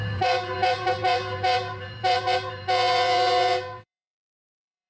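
Metrolink diesel locomotive's multi-note air horn sounding a run of short blasts, about five quick ones, then two more, then one long blast of about a second. The locomotive's engine hums steadily underneath, and the sound cuts off abruptly near the end.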